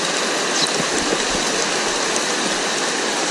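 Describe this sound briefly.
Shallow rocky stream running over stones, a steady rushing of water.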